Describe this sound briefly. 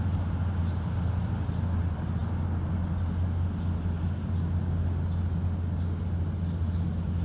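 A steady low hum of a running vehicle engine on a city street.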